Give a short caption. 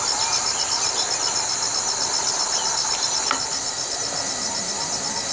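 Insects in the dusk forest calling steadily.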